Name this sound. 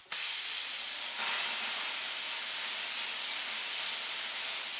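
metalworking tool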